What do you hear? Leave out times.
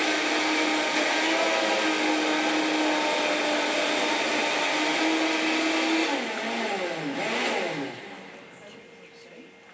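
Countertop blender blending a quart of liquid mixture. After two clicks.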